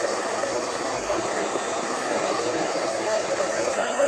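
Handheld hair dryer running steadily: an even rush of blown air with a faint motor hum, used during a wig install.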